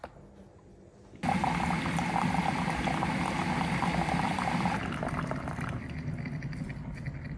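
MOA instant hot water dispenser pouring hot water into a ceramic mug. A click comes first; about a second and a half in the stream starts suddenly with a boiling, hissing pour, runs until about five seconds, and tapers off into a few drips.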